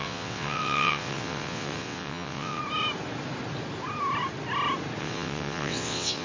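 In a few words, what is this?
monkey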